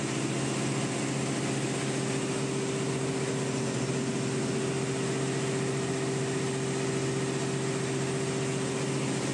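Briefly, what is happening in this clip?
Ship's main diesel engine running at a steady speed in the engine room: a loud, even drone with a steady low hum and no change in pitch.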